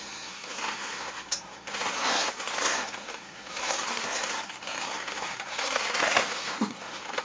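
Rustling and crinkling of a shiny PVC costume layered over a sauna suit as the wearer moves, in irregular swells.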